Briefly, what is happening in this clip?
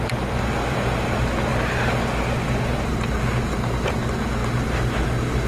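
Motorized Trackmaster toy train's small electric motor running with a steady low hum.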